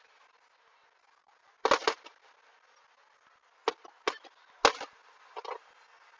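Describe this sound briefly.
Aerial firework shells bursting.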